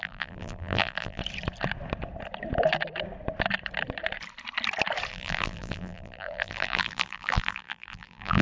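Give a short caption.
Underwater pool sound heard through a GoPro: water gurgling and bubbling around the camera as a swimmer moves, with many sharp clicks and knocks.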